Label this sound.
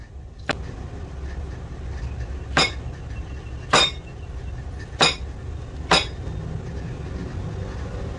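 running tap water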